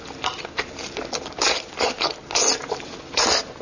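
Close-miked mouth sounds of eating braised sheep-head meat: wet sucking and smacking with sharp clicks, and a few longer slurping bursts in the middle stretch.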